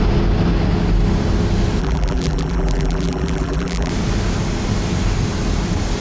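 Electric vertical multistage water booster pumps running with a steady hum over an even whooshing noise, as the pumps are tested.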